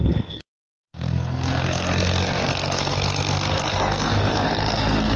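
A steady engine hum, like a motor vehicle idling, with a few low droning tones under a hiss. It comes in after a brief cut to silence near the start.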